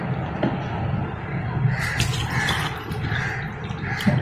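Low room noise with a few light clicks and several faint, evenly repeated calls.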